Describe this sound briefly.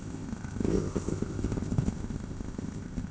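Trials motorcycle engine idling with repeated throttle blips.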